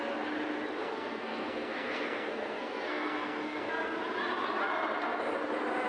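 Indistinct voices over a steady, noisy din with a faint low hum.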